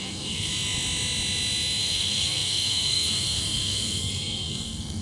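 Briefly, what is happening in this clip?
Radio-controlled Helimax Blackhawk scale helicopter in flight: a loud, high-pitched whine from its motor and rotors.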